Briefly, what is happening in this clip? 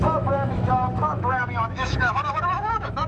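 A performance car engine revving hard in repeated bursts against a two-step launch limiter.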